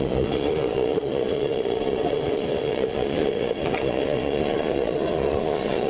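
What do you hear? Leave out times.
Helicopter flying low overhead with a water bucket slung beneath it: a loud, steady rotor and engine drone.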